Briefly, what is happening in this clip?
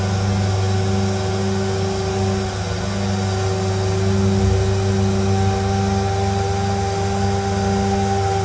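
Abrasive deburring wheel on an automated spindle running against the teeth of a helicopter ring gear as the gear turns. A steady hiss of abrasion sits over a low machine hum.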